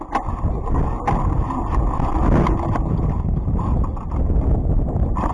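Heavy low rumble of wind buffeting the microphone and wheels rolling over concrete, with a few sharp knocks.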